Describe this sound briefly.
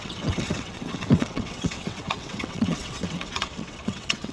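Bicycle being ridden on a concrete road: an irregular stream of rattles, clicks and knocks over a low rumble.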